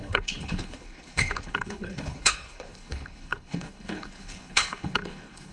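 Footsteps of a few people walking, with scattered, irregular clicks and knocks.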